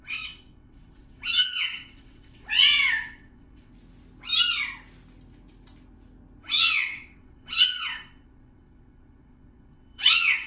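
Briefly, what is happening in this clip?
Young kitten meowing over and over.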